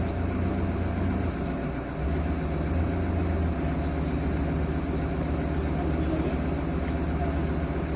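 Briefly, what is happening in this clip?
Engine idling steadily, a low hum heard from inside a car's cabin.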